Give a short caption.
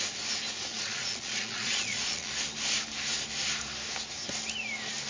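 A cloth rubbing in circular strokes over the leather door panel of a Rolls-Royce Silver Spirit II, heard as soft repeated swishes. It is working leather protection cream into the grain.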